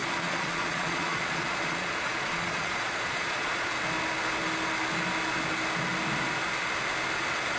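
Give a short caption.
CNC router spindle running at high speed with a steady whine while its cutter engraves lettering into a brass plate.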